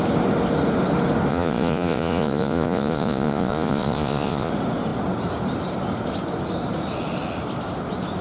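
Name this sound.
rail yard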